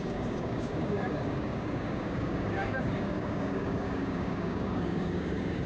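Steady low hum and rumble, with faint voices talking in the background.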